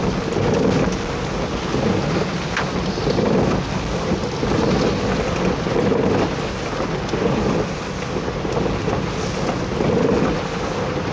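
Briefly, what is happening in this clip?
Road and engine noise inside a moving car's cabin.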